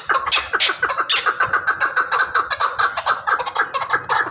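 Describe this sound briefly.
Chukar partridge calling.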